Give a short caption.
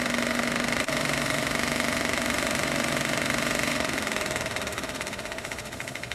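Film projector running with a fast, even clatter and a steady hum.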